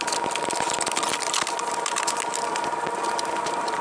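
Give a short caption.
Plastic body panels of a Honda Ruckus scooter being handled and fitted onto its frame: a string of irregular light clicks, knocks and rattles of plastic against plastic and metal.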